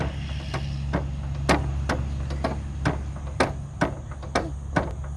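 Spring seesaw creaking and clicking about twice a second as it rocks up and down, some strokes with a short squeak, over a steady low hum.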